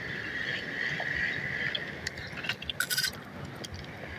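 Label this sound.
frogs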